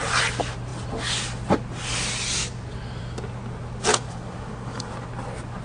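Rustling and crinkling of a large sheet of 3M 2080 vinyl wrap film on its paper backing as it is flipped over and pressed against a car door, in several short swells. Two sharp clicks are heard, one just past a second in and one near four seconds in.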